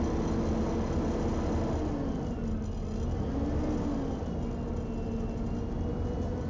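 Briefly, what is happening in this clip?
Inside a Volvo B7TL double-decker bus under way: the steady hoover-like drone of the engine cooling fan.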